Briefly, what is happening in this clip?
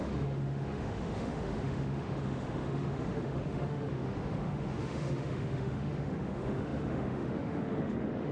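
Wind buffeting the microphone on the deck of a moving harbour cruise boat, with rushing water and the steady low drone of the boat's engine underneath.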